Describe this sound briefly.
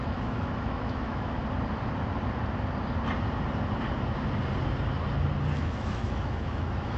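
Diesel tractor-trailer engine running at low revs while the truck manoeuvres in reverse, a steady low rumble.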